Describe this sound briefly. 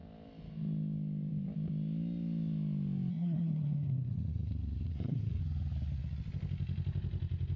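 Kawasaki Ninja 400 parallel-twin through a LeoVince Factory S full stainless-steel exhaust, coming closer.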